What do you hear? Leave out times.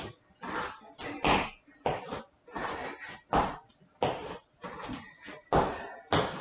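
Feet landing on a hard indoor floor during repeated single-leg hops.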